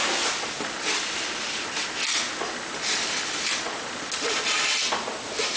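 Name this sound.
rubbing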